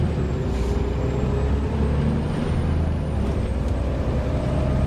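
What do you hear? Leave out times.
Bus drivetrain heard from inside the saloon: the ZF automatic gearbox and driveline whine rising in pitch as the bus accelerates, holding steady while it cruises.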